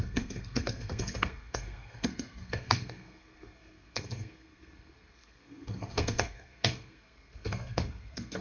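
Computer keyboard typing: several short bursts of keystrokes separated by pauses of about a second.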